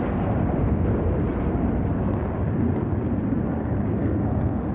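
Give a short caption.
Jet noise from US Navy Blue Angels F/A-18 Super Hornets flying past.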